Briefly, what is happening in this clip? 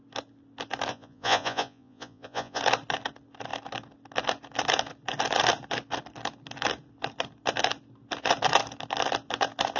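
QiYi Sail W 3x3 speedcube being solved fast: rapid runs of plastic clicks and clacks as its layers turn.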